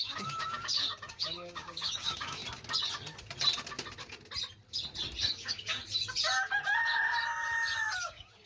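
Chickens clucking and wings flapping, then a rooster crows once, a long held call of about two seconds starting some six seconds in.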